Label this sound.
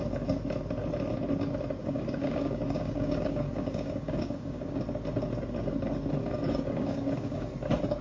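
coffee maker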